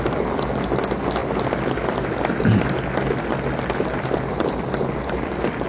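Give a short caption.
Large crowd breaking into applause.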